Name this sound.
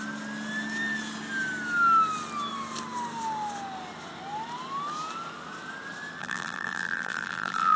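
siren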